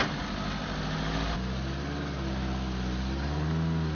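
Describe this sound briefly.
Suzuki Samurai engine revving up and down as the rig crawls over boulders.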